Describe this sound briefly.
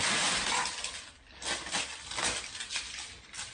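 Foam sleeves and plastic wrapping being pulled off a new bicycle frame: a run of crinkling rustles and sharp snaps.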